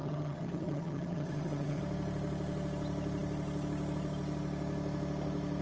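UHI UME12 mini excavator's engine running steadily while its single-tine ripper arm works a rotted stump out of the ground, the engine note shifting slightly about half a second in.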